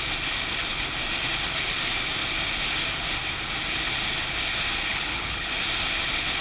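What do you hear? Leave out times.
Wind buffeting the microphone of a camera on a motorcycle riding at road speed, a steady rushing hiss over the low rumble of the bike's engine and tyres.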